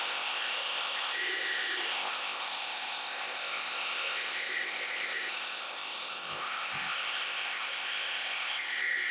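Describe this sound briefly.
Electric angle grinder running with a sanding disc worked against a wooden knife handle: a loud, steady whine, with a pitched hum that comes and goes in short spells as the disc presses on the wood.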